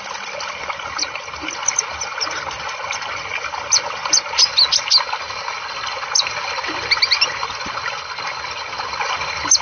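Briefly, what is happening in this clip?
Copper-throated sunbird (kolibri ninja) singing in bursts of rapid, high-pitched trills and short chirps.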